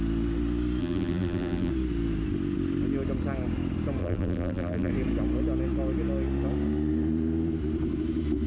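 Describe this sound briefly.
BMW S1000RR's inline-four engine running under way at low speed.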